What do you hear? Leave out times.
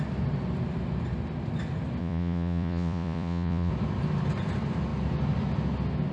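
2001 Gillig Phantom transit bus with a Cummins ISM diesel and Allison B400R automatic transmission, heard on board pulling away under power.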